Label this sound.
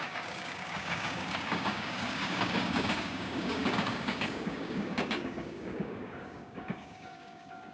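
train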